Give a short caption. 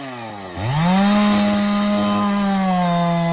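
Two-stroke chainsaw cutting into the trunk of a large tree.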